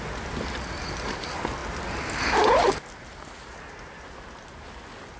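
Water trickling out of a hanging gravity water-filter bag, a steady hiss that drops away about two and a half seconds in, just after a short louder wavering sound.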